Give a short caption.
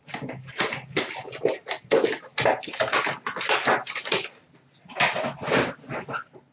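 Hockey trading cards being handled and flipped through, sliding against one another, in irregular bursts of rustling and scraping with short pauses between.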